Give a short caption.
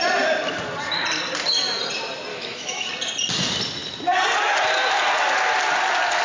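Volleyball being played in a gymnasium: the ball smacks off hands and the hardwood floor again and again, with players and spectators shouting, all echoing in the large hall.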